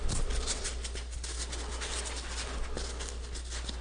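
Handling noise: soft rustling with a few sharp clicks and taps as a protective wrap is worked around a steel rifle barrel, the loudest click about a third of a second in.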